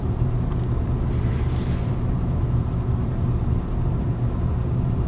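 Steady low background hum, with a brief faint hiss about one and a half seconds in.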